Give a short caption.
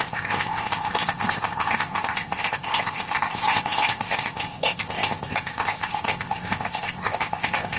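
Dog eating from a plastic bowl: continuous wet smacking, licking and chewing.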